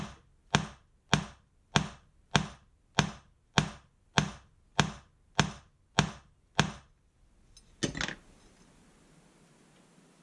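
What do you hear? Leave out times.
Small ball-pein hammer striking the steel hook of a spring balance held on a flat steel plate.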